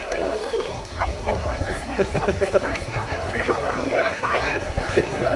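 Several men talking and calling out at once, overlapping and indistinct, with no single voice clear.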